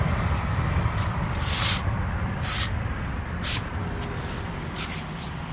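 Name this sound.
broom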